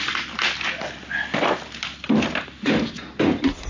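Irregular knocks and clinks of metal grommet-setting tools being handled and struck on the shop floor, about seven or eight in all, the loudest a little past halfway.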